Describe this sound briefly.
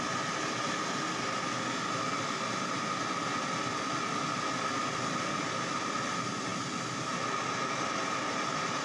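Handheld gas-canister blowtorch burning steadily: a continuous hissing flame with one steady whistle-like tone in it.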